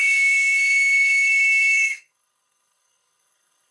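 A whistle blown in one loud, steady blast of about two seconds: two high tones sound together and then cut off sharply.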